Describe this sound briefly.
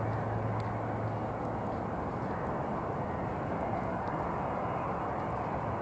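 Jet engines of a taxiing Airbus A320-family airliner at low thrust: a steady rushing whine.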